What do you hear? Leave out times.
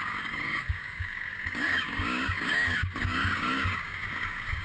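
Enduro motorcycle engine running as the bike rides a rough dirt trail, with frequent short low thumps.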